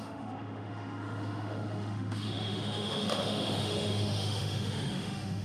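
A motor vehicle's engine going past: a low, steady hum that grows louder to a peak about three seconds in, then fades.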